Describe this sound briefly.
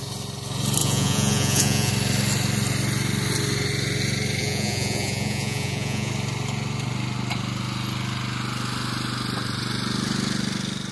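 Petrol engine of an Eliet DZC600 overseeder running steadily as the machine is pushed over turf, its blades slitting and scarifying the grass.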